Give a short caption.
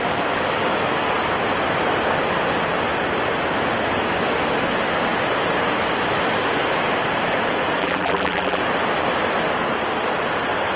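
Steady rushing noise of rough surf and wind, loud and even, with no single waves standing out.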